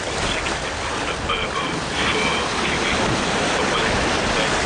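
Steady rush of wind on the microphone over the wash of small waves on choppy water.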